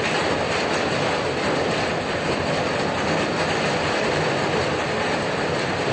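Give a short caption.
Heavy rain hammering on a corrugated tin roof: a dense, steady clatter of countless drops striking the metal sheets.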